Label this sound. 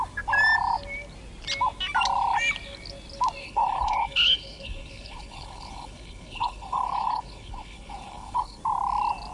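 zebra hooves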